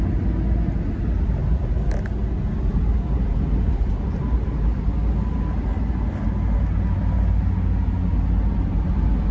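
Steady, deep road and engine rumble of a van driving at speed, heard from inside the cabin. It cuts off suddenly near the end.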